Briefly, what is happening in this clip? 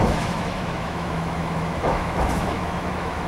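Running noise of an RA2 diesel railbus heard from inside: a steady engine drone under the rumble and irregular knocks of the wheels on the rails.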